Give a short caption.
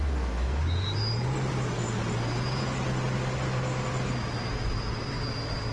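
Hägglunds Bv206 tracked carrier's engine running under load as it drives through swamp mud.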